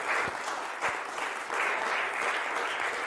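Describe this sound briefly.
A congregation applauding, many hands clapping steadily.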